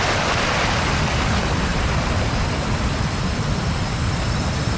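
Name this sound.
wind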